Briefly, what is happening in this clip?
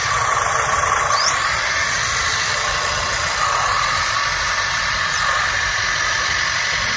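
Radio-controlled scale Massey Ferguson 185 tractor running while it pushes soil with its front blade: a steady hissy mechanical sound with a thin whine, from its electric drive and a sound module imitating a tractor engine.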